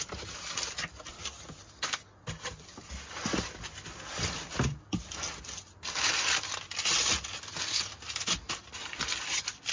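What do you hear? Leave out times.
Crinkled kraft packing paper rustling and crumpling as hands push it aside and pull it out of a cardboard box, in irregular bursts with sharp crackles.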